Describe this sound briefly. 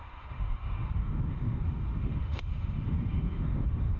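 Wind buffeting the microphone.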